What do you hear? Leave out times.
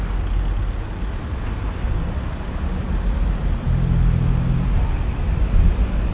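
Car driving through town streets.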